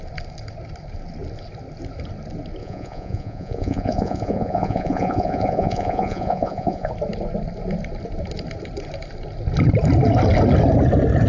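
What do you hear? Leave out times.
Underwater sound of a scuba diver breathing through a regulator.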